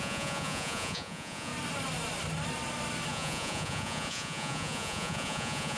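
Heavy-equipment engine running, its pitch rising and falling about once a second as it is revved, with a sharp metallic clank about a second in.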